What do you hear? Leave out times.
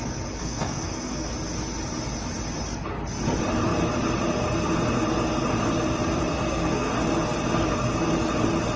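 Automatic four-station turntable tapping machine running.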